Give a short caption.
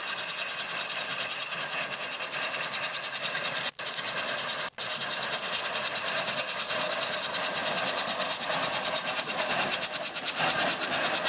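Burrell steam traction engine running along the road, a steady mechanical clatter with a quick, even beat as it approaches and passes.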